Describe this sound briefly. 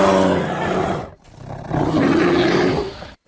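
Monster-like roaring.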